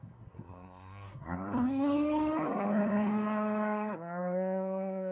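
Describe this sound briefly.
Cattle mooing.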